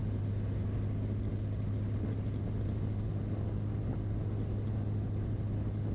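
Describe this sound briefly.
Motorcycle engine running at a steady cruising speed, a constant low drone that neither rises nor falls, mixed with wind and road noise.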